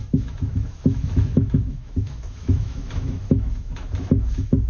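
Hard shelf panels of a pop-up fabric storage organiser being worked into place: an irregular run of short, dull clunks and knocks as the boards bump against the frame and each other.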